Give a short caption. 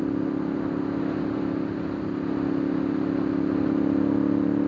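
Ducati Monster 1100's air-cooled L-twin engine, heard from on the motorcycle while riding.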